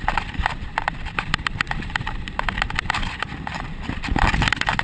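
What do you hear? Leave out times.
Mountain bike clattering over a rough dirt trail on a fast downhill: dense, irregular rattling and knocking from the bike and tyres over bumps and loose dirt.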